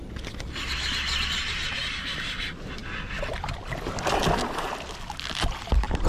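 Handling noise on a fishing kayak: a couple of seconds of hiss at the start, scattered clicks, then a run of loud knocks near the end.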